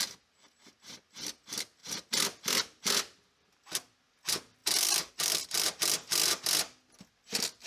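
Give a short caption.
A handheld cordless power tool run in many short bursts with brief pauses between them, driving in the mounting bolts of a bucket seat.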